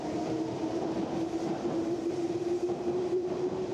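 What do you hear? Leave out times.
Meitetsu 1030 series electric train accelerating out of a station: the traction motors whine, rising steadily in pitch as it gathers speed, over the noise of its wheels running on the rails.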